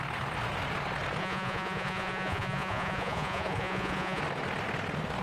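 AH-64 Apache attack helicopter running close by, its rotor beating rapidly and steadily over the noise of its twin turboshaft engines.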